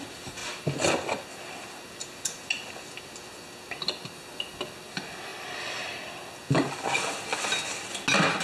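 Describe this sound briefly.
Small knocks and clicks of hands and an air chuck on a small tractor wheel's valve stem.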